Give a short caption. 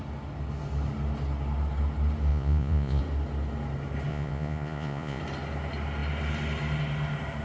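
Steady low mechanical hum with a few even low tones, swelling and easing in loudness.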